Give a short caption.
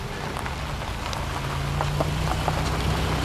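A Subaru XV crossover driving slowly up a gravel road: low engine hum with tyres crunching and popping on the gravel, growing louder as the car approaches.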